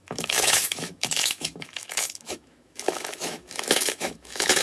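Hands squeezing and kneading a mass of glossy pink slime, which gives off dense wet crackling and popping. The crackles come in two long stretches, the second starting about three seconds in.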